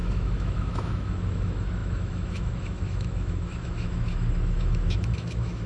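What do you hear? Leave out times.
Steady low rumble with faint, scattered soft clicks as a fillet knife cuts into a yellow jack on a cleaning table.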